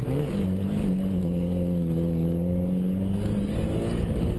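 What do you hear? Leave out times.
Ford Escort rally car's engine pulling away hard on a dirt course, revving up and dropping back several times as it goes through the gears. Later the engine note is buried under a steady rush of wind and tyre-on-dirt noise.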